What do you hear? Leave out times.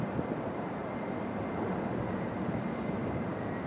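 Diesel freight train running slowly along curved track, a steady rumble with a faint, thin, high whine over it.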